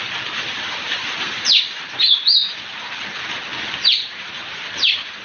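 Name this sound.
magpie-robin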